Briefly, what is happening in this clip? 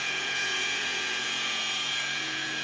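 CNC wood turning lathe running, its two cutters working a spinning wooden blank at the same time: a loud, steady machine hum with several held whining tones over a continuous cutting hiss.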